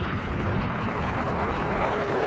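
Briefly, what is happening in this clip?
Steady rush of fast motorway traffic, with Scania semi-trucks and cars passing close by: tyre and engine noise.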